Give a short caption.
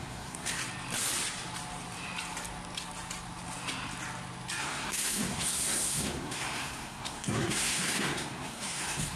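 Form-fill-seal packaging machine line running.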